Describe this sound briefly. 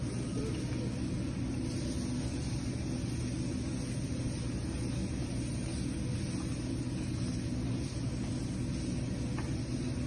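Busy teppanyaki-grill ambience: a steady low fan drone and the chatter of diners, with food sizzling on the hot steel griddle.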